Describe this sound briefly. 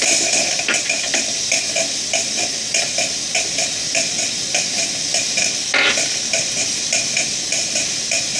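Live-steam model hypocycloidal engine and beam engine running quietly: a light, fairly regular ticking from their moving parts over a soft steady hiss, with no exhaust chuff because the chuffing apparatus is out of the chuffing pot.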